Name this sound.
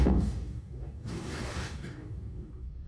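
oven door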